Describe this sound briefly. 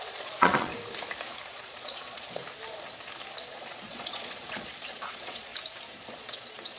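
Sweet potato slices deep-frying in hot oil in a pan.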